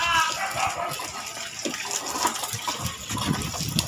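A young child's high-pitched vocal sound in the first half-second, then the hard plastic wheels of a small ride-on toy car rolling with a rough, uneven rumble over concrete.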